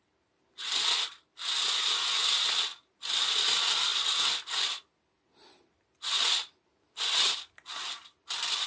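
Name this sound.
robot car motor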